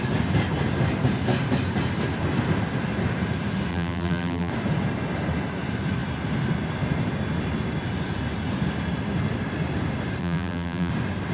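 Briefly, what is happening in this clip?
Freight train of container flatcars rolling past at close range: a steady rumble of steel wheels on the rails with clickety-clack over the rail joints.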